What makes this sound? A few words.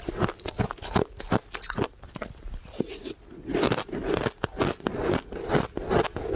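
ice chewing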